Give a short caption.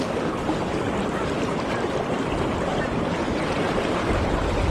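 Fast, high river current rushing around a wader standing in it, a river swollen and muddy with snowmelt.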